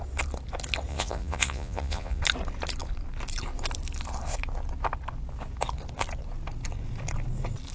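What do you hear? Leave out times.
Close-miked eating: a person chewing and biting mouthfuls of fried rice and chicken eaten by hand, with many short mouth clicks and smacks over a low steady hum.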